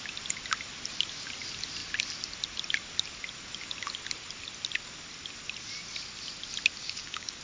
Faris Caves, Kanopolis, Kansas - Outside the Caves
About six feet from the entrance to the center cave, a rivulet runs past. A fly buzzes nearby a couple of times. Birds, wind and cicadas can also be heard from outside. Stereo mics (Audiotalaia-Primo ECM 172), recorded via Olympus LS-10.
KS, USA, 3 September 2017